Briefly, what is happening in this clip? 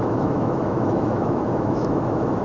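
Steady cabin noise of an Airbus A320 in flight: an even rush of airflow and engine drone heard from inside the cabin.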